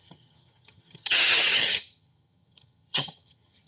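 Paperless butyl joist tape (G-Tape 3035) pulled off a handheld packing-tape gun in one quick stretch along a wooden joist: a loud ripping peel lasting under a second. A single sharp click follows about a second later.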